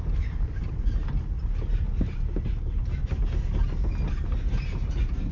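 Pontoon boat underway at slow trolling speed: a steady low rumble with a continuous light clattering rattle.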